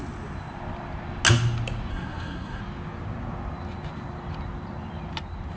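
Power wheelchair motor's electromagnetic brake clicking once, sharply, about a second in, as the remote-controlled chair responds to the transmitter's trigger. A few faint ticks follow over a steady low hum.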